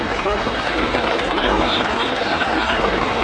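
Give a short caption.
Steady rain falling.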